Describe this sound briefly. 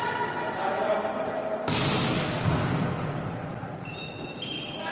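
Indoor volleyball in an echoing sports hall.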